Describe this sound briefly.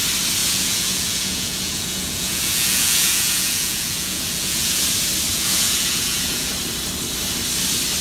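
BR Standard Class 4MT 4-6-0 steam locomotive 75014 pulling away from a standstill: slow, widely spaced exhaust beats and the hiss of steam from its open cylinder drain cocks, with a steady low hum underneath.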